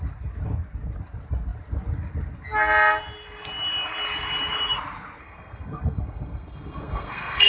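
Horn blasts: a brief loud blast about three seconds in, with a steadier horn tone carrying on for a couple of seconds, and another blast starting near the end. Wind rumbles on the microphone throughout.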